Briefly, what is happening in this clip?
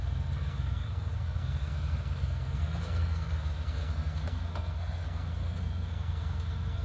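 Lifted Ford Explorer's engine running at low revs as it crawls over large boulders, its pitch rising and falling with light throttle.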